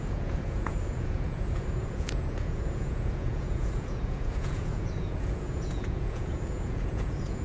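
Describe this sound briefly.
Outdoor ambience.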